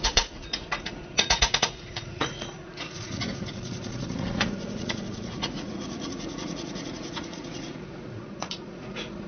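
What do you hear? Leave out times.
Metal tool parts handled on a steel workbench.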